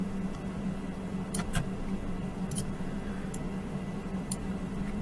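About six faint, sparse clicks from a computer mouse and keyboard, over a low steady electrical hum.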